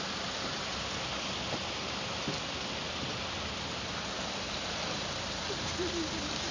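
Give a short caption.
Steady hiss of rain falling onto a flooded street.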